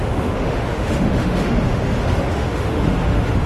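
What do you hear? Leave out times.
Steady rumble and rattle of an underground train running, heard from inside the carriage, swelling and easing slowly.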